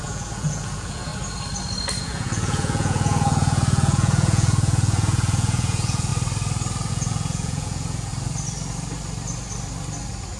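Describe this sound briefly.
A motor vehicle's engine passing by.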